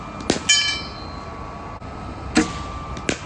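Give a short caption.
Cricket bat striking balls fed by a bowling machine.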